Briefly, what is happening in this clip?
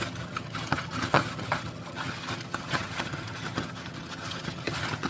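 A parcel's black plastic wrapping being torn open and handled by hand, with many irregular crinkles and crackles over a low steady hum.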